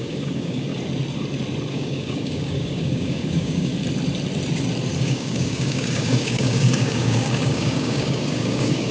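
OO gauge model steam locomotive and its train of wagons running along the track: a steady rumble of the motor and wheels on the rails, growing a little louder as the train comes closer.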